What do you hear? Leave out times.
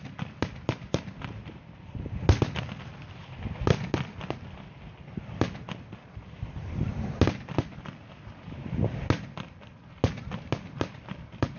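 Aerial fireworks shells bursting one after another throughout.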